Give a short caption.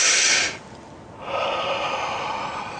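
A man smoking a joint.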